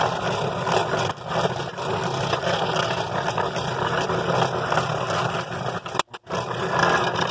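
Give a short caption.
Scroll saw running, its reciprocating blade cutting a compound cut through a thick poplar block.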